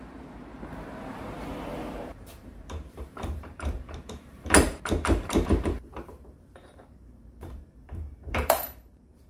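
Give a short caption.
Metal-on-metal clanks and knocks from a workshop press and gear puller pressing an angle grinder's spindle out of its bevel gear.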